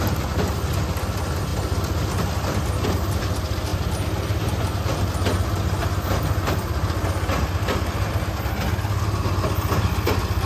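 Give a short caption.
Case IH LB334R large square baler at work behind a tractor: the tractor engine's steady drone with the baler's mechanism clattering and knocking continuously as it picks up and packs hay.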